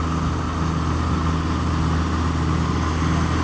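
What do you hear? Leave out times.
Cabin drone of the Aero Commander L-26B's twin piston engines and propellers in cruise flight, heard inside the cockpit: a steady, even drone with a low hum and a slow, regular pulsing in it.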